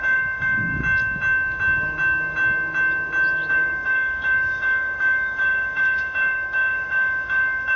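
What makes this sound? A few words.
train horn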